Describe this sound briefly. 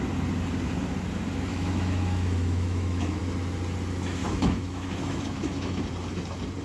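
JCB 305 LC tracked excavator's diesel engine running steadily with a low hum as it works.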